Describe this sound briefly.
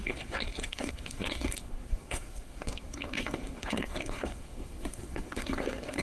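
Close-miked eating sounds: crunching bites and chewing of cheesy macaroni with crisp browned bits, made up of many quick, uneven crackles.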